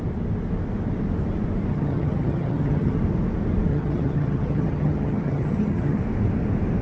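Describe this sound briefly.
Steady cabin noise of a Boeing 787-9 airliner in flight, heard from a window seat: a low, even rush of engine and airflow noise with a faint steady hum underneath.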